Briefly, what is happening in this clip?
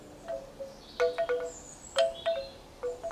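Large bamboo wind chime with six cut, lacquered bamboo tubes, knocked together and against its wooden striker by the breeze. Irregular clusters of hollow wooden clonks, each ringing at the same two pitches.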